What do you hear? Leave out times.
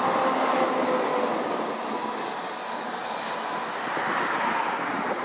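Heavy lorries driving past one after another, diesel engines and tyre noise swelling and fading.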